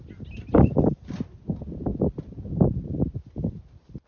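Wind gusting over the microphone: an irregular low rumble that comes in uneven bursts.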